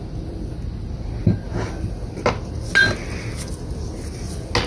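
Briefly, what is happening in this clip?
Small metal juicer parts and hand tools clinking and knocking as a knob and brass fitting are handled and worked with pliers.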